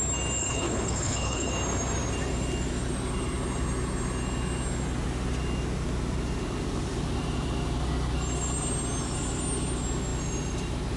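Low, steady engine and road rumble heard from inside the cabin of an Infiniti G35 with its 3.5-litre V6, driving and then waiting in traffic. A regular high beep sounds about one and a half times a second and fades out by about halfway, and thin high squeals come at the start and again near the end.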